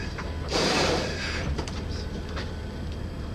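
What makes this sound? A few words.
vehicle collision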